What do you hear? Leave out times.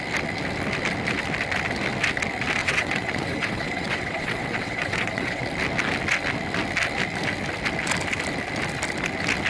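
Bicycle riding along an asphalt road, heard through a camera mounted on the bike: steady road and wind noise with a constant fine rattle and a steady high whine.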